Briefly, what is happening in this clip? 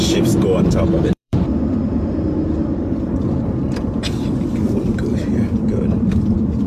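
Car cabin noise while driving: a steady low engine and road drone, heard inside the car.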